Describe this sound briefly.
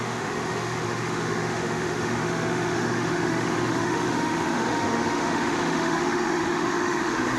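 Diesel engine of a loaded Mitsubishi Fuso dump truck pulling slowly uphill at a steady, unchanging pitch, growing steadily louder as it approaches.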